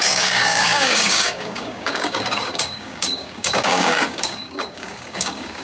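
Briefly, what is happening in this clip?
Two Beyblade Burst spinning tops whirring and scraping across a plastic stadium right after launch.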